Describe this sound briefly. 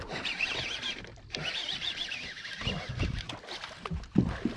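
A faint steady low hum with a couple of sharp clicks.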